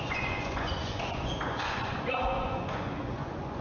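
Table tennis ball being hit back and forth in a rally, a quick series of sharp clicks from bats and table, each with a brief high ping, about two or three a second, stopping about three seconds in when the point ends.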